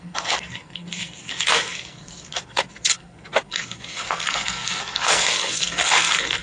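Grey plastic courier mailer bag being handled and torn open: scattered crinkles and crackles of the plastic, then a longer tearing rip about five seconds in.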